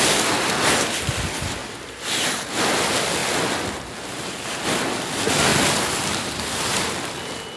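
Wind buffeting the microphone: a rushing noise that swells and fades in gusts every second or two.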